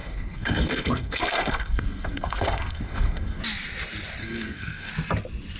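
Largemouth bass splashing as it is released by hand at the water's surface: two short bursts of splashing within the first two seconds, then a few smaller knocks and a quieter steady hiss.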